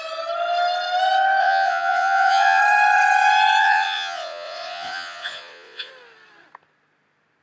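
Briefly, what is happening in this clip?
Quadcopter's four Racerstar BR2205 2600KV brushless motors and props whining under full throttle while straining to lift a heavy load of about two and a half kilos in a thrust test.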